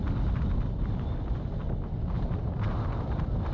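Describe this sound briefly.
Wind blowing hard across the microphone in gusts over steady low vehicle road and engine noise, heard while travelling.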